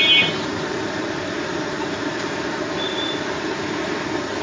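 Jilapi deep-frying in a wide pan of hot oil: a steady, noisy frying sound. A few short high-pitched chirps come right at the start.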